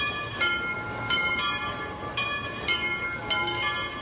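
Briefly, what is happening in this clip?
Steam locomotive bell rung over and over at a steady pace, each strike ringing on, as a geared steam locomotive pulls into the station, with the locomotive and its cars rumbling underneath.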